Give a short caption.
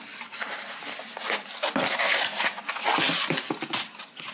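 Tissue paper and a cardboard shoe box being handled: scattered short rustles and crinkles.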